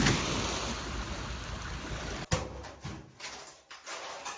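Off-road 4x4 engine running under a steady rushing noise that slowly fades, cut off suddenly about halfway through. A few faint knocks and clatters follow.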